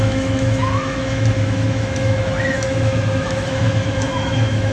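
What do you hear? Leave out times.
A steady low mechanical hum that swells and dips, with a thin constant tone above it and short faint rising calls now and then.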